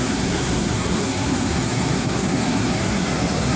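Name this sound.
waterfall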